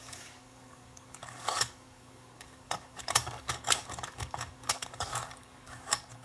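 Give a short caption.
Irregular sharp clicks and snaps from the metal cassette compartment and catch of a Sony CCD-TRV128 Hi8 camcorder as it is opened, closed and handled.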